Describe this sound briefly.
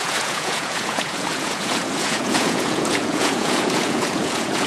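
Steady rush of water and wind from a small boat moving over calm sea.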